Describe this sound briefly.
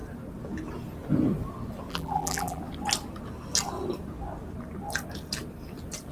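Close-up mouth sounds of people chewing mouthfuls of tocino and rice: wet smacks and scattered short clicks, some louder than others.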